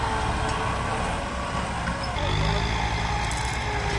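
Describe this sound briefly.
Kubota tractor's diesel engine working hard under load as its front blade pushes against a tree stump.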